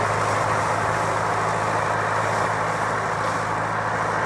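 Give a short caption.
Tractor engine running steadily as the tractor mows tall rough grass.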